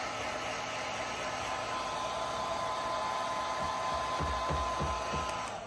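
Hair dryer blowing steadily with a thin, steady whine, with a few low thumps about four and a half seconds in; it cuts off just before the end.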